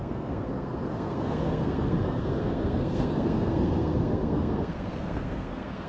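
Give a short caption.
Ocean surf breaking and washing on a beach.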